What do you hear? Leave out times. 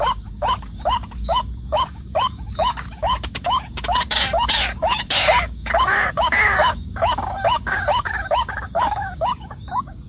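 White-breasted waterhen (ruak-ruak) calling.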